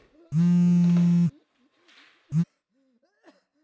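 Smartphone vibrating on a stone countertop for an incoming call: one steady buzz of about a second, then a brief buzz cut short about two and a half seconds in.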